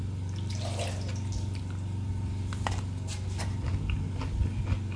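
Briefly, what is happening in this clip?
Someone eating abacha (shredded cassava salad) with a metal spoon from a plastic food cooler: scattered clicks of the spoon against the container, and chewing. A steady low hum runs underneath.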